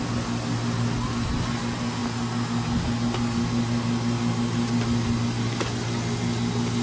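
A steady low hum with an even background hiss, and a single faint click about five and a half seconds in.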